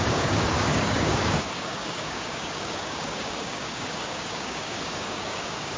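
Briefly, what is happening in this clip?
Steady rushing noise, like running water or wind on the microphone.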